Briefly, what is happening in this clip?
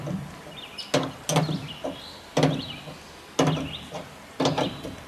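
Wrench working the mounting nut of an old 102-inch steel whip CB antenna loose on a pickup's bumper mount.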